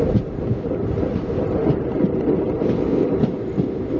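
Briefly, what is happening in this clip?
Passenger express train running at speed, heard from on board: a steady heavy rumble from the coach, with the wheels clattering and knocking irregularly over the rail joints.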